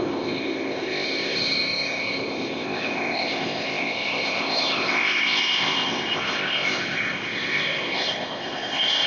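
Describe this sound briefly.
The two rear-mounted Pratt & Whitney JT8D turbofans of a McDonnell Douglas MD-83 freighter run at taxi power: a steady jet whine with several high tones over a rumble.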